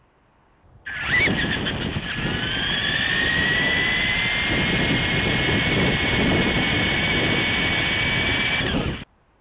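LaTrax RC car's electric motor and gears whining as it drives at speed over a rough road surface, heard close up from the car itself. The sound starts suddenly about half a second in. The whine climbs in pitch as the car speeds up, then holds, with a rough rumble from the wheels beneath, and it cuts off abruptly near the end.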